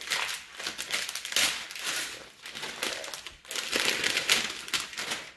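Gift tissue paper crinkling and rustling in repeated handfuls as a present is unwrapped, loudest about three and a half to four and a half seconds in.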